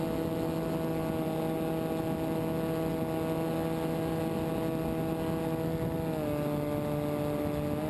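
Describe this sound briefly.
FPV flying wing's motor and propeller running steadily in flight, heard from a camera on the airframe over a haze of wind noise.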